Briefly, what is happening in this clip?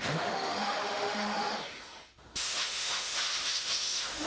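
DeWalt DWE6421K 5-inch random orbit sander with a fresh 320-grit disc.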